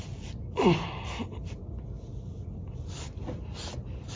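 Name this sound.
hairbrush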